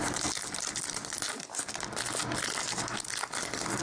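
A foil trading-card pack wrapper being torn open and crinkled by hand: a dense run of sharp crackles and rustles.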